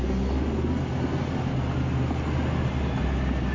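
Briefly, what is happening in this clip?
New Holland W170 wheel loader's diesel engine running under load as it lifts and carries a stack of square hay bales.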